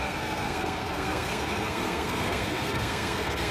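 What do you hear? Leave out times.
Locomotive-hauled passenger train departing and rolling past close by: a loud, steady rumble of the coaches' wheels on the rails.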